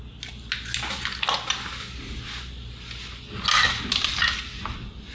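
Small clicks, taps and short scratchy rustles of hand tools being handled and set down on a workbench, with the loudest cluster about two-thirds of the way through.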